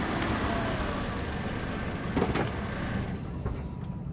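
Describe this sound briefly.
Road vehicle noise.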